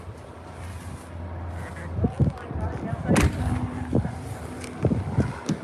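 Exterior compartment doors on a fifth-wheel RV being handled: one sharp knock a little past halfway, with several softer knocks before and after it, over a low steady hum.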